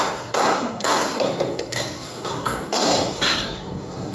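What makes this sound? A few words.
table tennis ball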